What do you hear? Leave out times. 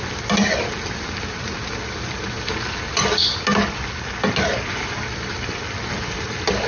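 A pan of pork and liver stew with carrots sizzling steadily on the stove.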